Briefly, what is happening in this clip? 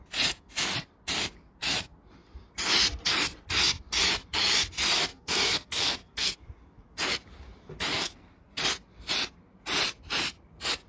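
Aerosol spray paint can fired in short repeated bursts.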